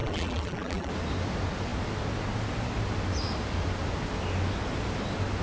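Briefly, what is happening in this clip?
Steady outdoor background noise with a constant low rumble. A few faint, short high chirps stand out.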